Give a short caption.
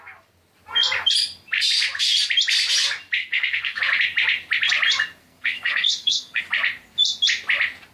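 Several caged common quails calling: sharp, rapid chirping calls from more than one bird, overlapping in dense bouts with a couple of short lulls.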